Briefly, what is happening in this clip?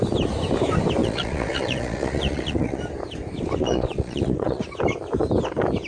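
Helmeted guinea fowl calling.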